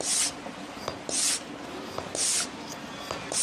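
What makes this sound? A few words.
hand pump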